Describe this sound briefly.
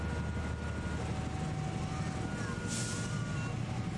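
KAI diesel-electric locomotive running slowly while hauling container flatcars.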